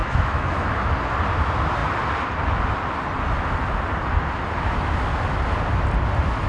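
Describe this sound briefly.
Airbus A380's four Rolls-Royce Trent 900 turbofans at take-off thrust: a loud, steady jet roar with a deep rumble beneath.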